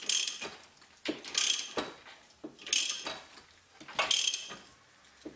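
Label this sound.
ratchet wrench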